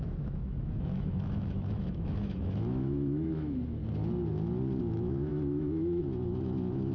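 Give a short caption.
Class 10 off-road race buggy's engine heard from on board, running hard at speed on a dirt track, its pitch rising and falling with the throttle.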